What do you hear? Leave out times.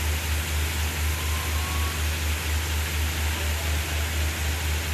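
Diesel train running steadily beside the platform, a loud low drone with a fast, even pulse.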